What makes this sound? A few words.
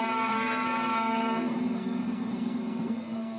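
key cutting machine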